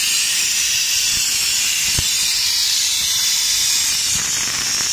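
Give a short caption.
Gas hissing steadily out of an air-conditioner's refrigerant lines as they are flushed.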